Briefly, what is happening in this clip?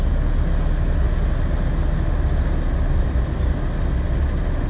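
Steady low rumble of idling vehicles stopped at an intersection, with a semi-truck waiting just ahead.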